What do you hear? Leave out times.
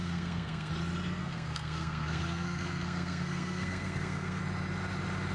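Cat D6M LGP crawler bulldozer's diesel engine running under load while pushing soil.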